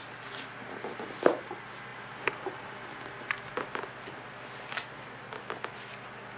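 A large bound paper register being handled and its pages opened: scattered light knocks, taps and paper rustles, the loudest about a second in, over a low steady hum.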